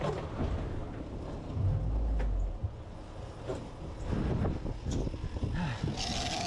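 Boat engine running under heavy wind buffeting, with scattered knocks and clatter on deck. Near the end a loud hissing rush with a steady whine comes in.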